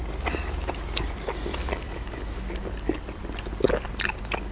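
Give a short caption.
Close-miked chewing and biting of a double bacon cheeseburger: wet mouth sounds with irregular small clicks and crackles.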